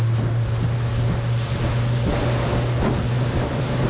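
Outboard motor of a small open fiberglass passenger boat running steadily at cruising speed, a constant low hum, with wind buffeting the microphone and water rushing past the hull.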